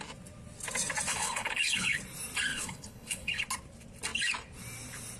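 Budgerigars chattering in short, scattered chirps, squawks and clicks, loudest about one and a half seconds in.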